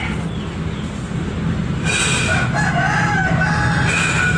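A rooster crowing once, starting about two seconds in and lasting a little under three seconds, over a steady low hum.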